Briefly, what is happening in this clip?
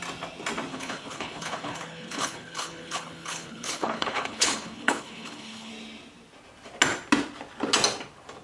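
Hand ratchet clicking in runs as it backs out the bolts of a convertible top's rain rail.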